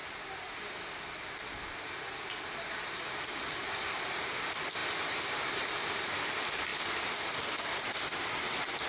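Rain falling on a wet tiled rooftop terrace: a steady hiss with scattered sharp drop ticks, growing a little louder and denser about halfway through.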